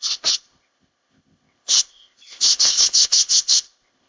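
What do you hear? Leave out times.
Parrot giving shrill, high-pitched calls: single sharp notes and quick runs of several in a row, with short silent gaps between.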